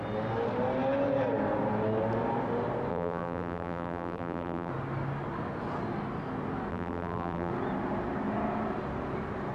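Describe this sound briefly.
Steady outdoor city traffic hum.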